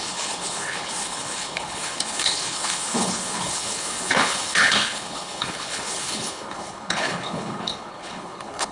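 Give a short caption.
Colored pencils being handled: rattling and rustling against each other in a fabric pencil case as they are rummaged through, with a few sharp clicks of pencils knocking together or on the table.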